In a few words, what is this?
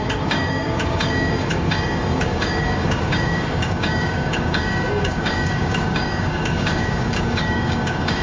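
locomotive bell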